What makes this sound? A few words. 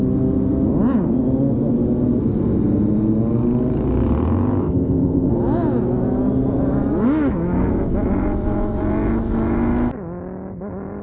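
motorcycle engine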